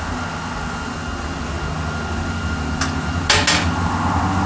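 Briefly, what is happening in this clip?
Steady hum of the shop with the welder running.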